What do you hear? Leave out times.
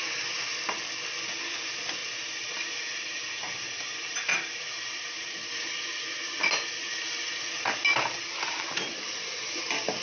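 Onion-tomato masala frying in a covered steel kadhai: a steady sizzle as the tomatoes soften under the lid, broken by a few clinks and knocks of steel.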